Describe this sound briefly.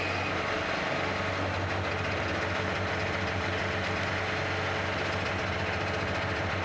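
Type 87 self-propelled anti-aircraft gun's engine idling steadily with an even low hum.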